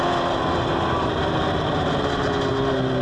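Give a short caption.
Onboard sound of a small open-wheel dirt-track race car's engine running hard at high revs.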